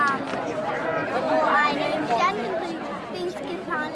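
Several people talking at once, their voices overlapping in chatter, with no words clearly made out.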